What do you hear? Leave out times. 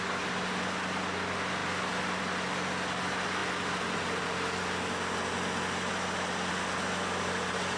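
A boat's engine runs steadily under way over the rush of wind and water.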